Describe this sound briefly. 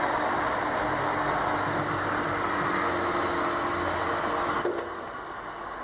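Drill press running as the bit is fed down into a workpiece clamped in the machine vise: a loud, steady cutting and motor noise.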